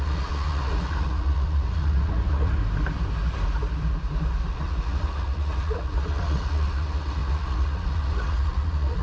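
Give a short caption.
Steady wind buffeting the microphone over the rush of water along a sailboat's hull as it sails.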